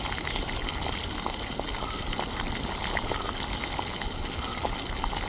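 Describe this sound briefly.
Crab curry boiling in a wide metal kadai: steady bubbling with many small pops.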